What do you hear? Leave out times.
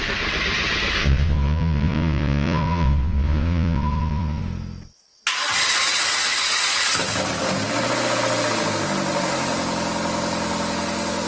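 A freshly rebuilt Saturn S-Series 1.9-litre DOHC four-cylinder starting for the first time.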